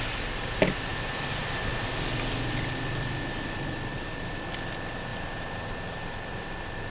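Steady fan-like rushing noise with a faint, constant high whine through it, and one light click about half a second in.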